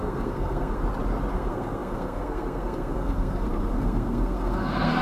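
Steady low rumble of road and engine noise inside a moving car, picked up by the dashcam, with faint ticks. About four and a half seconds in, a louder, higher-pitched sound comes in over it.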